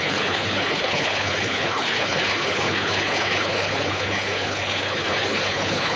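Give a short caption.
Cabin noise of a Piper PA-28 single-engine light aircraft on approach: the piston engine and propeller running steadily with a low hum under a loud rush of air.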